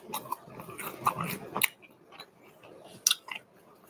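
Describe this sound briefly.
Close-up chewing of breaded chicken tenders with ranch sauce.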